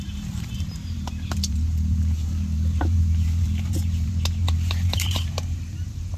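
Kitchen knife cutting through crisp banana peppers held in the hand: a string of sharp, irregular snaps and clicks over a low steady rumble.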